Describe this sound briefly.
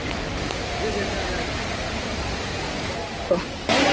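Steady rushing of Dunn's River Falls' cascading water, with faint voices of other people in the background.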